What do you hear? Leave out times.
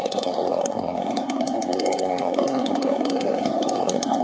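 Muffler-modded Maruyama/Dolmar 5100S 50 cc two-stroke chainsaw cutting Turkey oak logs.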